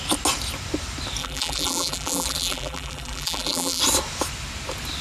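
Eating during a taste test: a few sharp clicks of a fork against the dish, with soft chewing and mouth noises between them.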